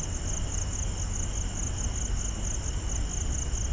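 Crickets chirping in a steady, evenly pulsing trill, with a faint low rumble beneath.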